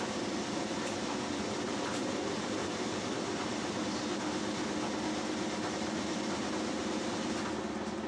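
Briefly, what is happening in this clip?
LG direct-drive front-loading washing machine in its first interim spin, the drum turning with a steady mechanical whir and hum.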